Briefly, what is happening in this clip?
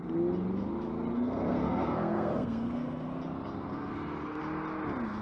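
Cars passing close by on a busy road. Their engine note rises as each one approaches and drops sharply as it goes past.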